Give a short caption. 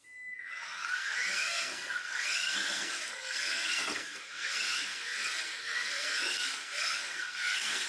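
Mini-Z radio-controlled car's small electric motor and gears whining.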